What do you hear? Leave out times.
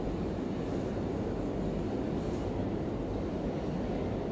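R62A subway train leaving the station past the platform: a loud, steady rumble of wheels on rails, with a few faint sharp clicks.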